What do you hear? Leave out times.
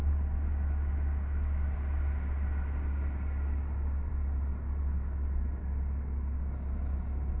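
Steady low rumble of a car driving along a highway, heard from inside the cabin: engine and road noise.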